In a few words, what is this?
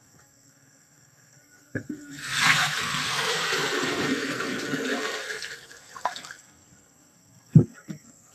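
pouring liquid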